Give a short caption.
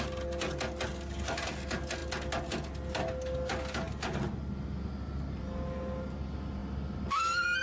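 Hydraulic scrap metal baler running with a steady hum.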